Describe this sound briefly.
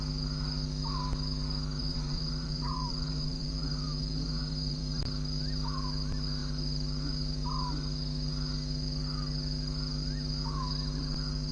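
Steady high-pitched chorus of night insects such as crickets.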